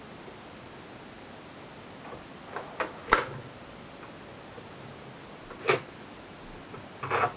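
A few short knocks and clunks from handling a sliding miter saw and pieces of wood between cuts, the loudest about three and a half seconds in, with no saw motor running.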